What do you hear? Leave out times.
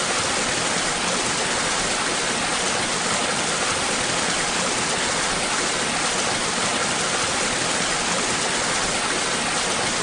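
Whitewater rushing steadily down an artificial canoe slalom channel, an even hiss of churning water.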